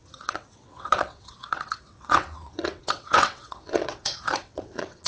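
Thick slate pencil being bitten and chewed: a string of sharp, dry crunches, about two a second at irregular spacing, with softer grinding between them.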